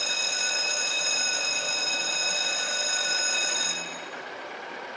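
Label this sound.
level crossing bell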